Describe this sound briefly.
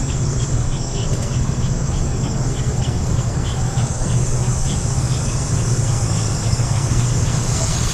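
Insects chirring steadily and high-pitched in a garden.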